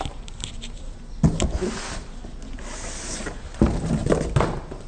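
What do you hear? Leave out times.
Handling noise of amplifier boards being lifted out of a cardboard box: cardboard rustling and scraping with scattered knocks and clicks.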